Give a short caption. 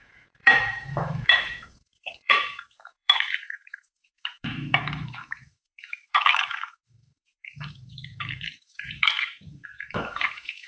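A plastic spoon mixing chunks of raw chicken into a yogurt and spice marinade in a glass bowl: irregular sharp clicks of the spoon against the glass, with wet squelching in between.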